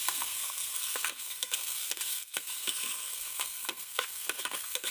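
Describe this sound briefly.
Food sizzling in hot oil in a pan.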